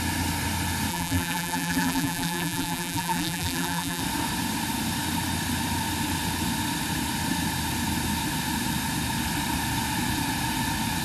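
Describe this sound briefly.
Oil burner of a live-steam ride-on scale 10-wheeler steam locomotive firing steadily as it stands: an even rushing sound with a low hum that swells and fades, and a couple of steady high tones.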